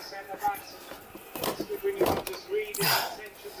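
Two sharp knocks, about half a second apart, with some rattling, as a BMW M3's plastic front bumper is tugged at while it is still fastened to the car.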